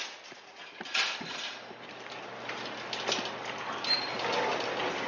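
Metal wire shopping cart rattling and clinking as it is taken and pushed, with a few sharp clicks spread through and the loudest one about a third of half a second in.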